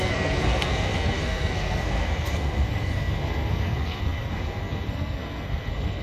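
London Overground Class 378 electric multiple unit running along the track: a steady low rumble of wheels on rail with a thin, steady high whine over it.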